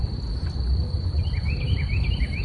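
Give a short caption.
Outdoor riverside ambience.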